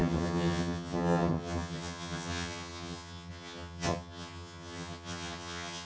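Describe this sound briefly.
Plastic mailer package crinkling and rustling as it is handled.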